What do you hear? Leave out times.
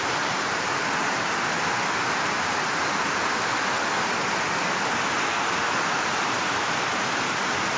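Flash floodwater pouring down a garage entrance ramp: a loud, steady rush of water.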